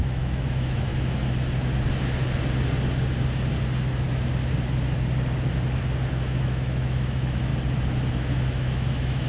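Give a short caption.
Steady low rumble of wind on the microphone, with small waves washing onto the sand.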